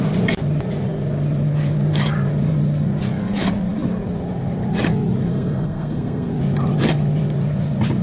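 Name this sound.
pen marking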